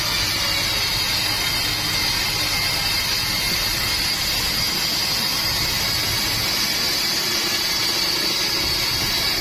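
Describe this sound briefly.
Band sawmill blade ripping lengthwise through a 5-metre keruing hardwood log. The saw runs with a steady high whine over machine noise, its pitch sagging a little and coming back a couple of times.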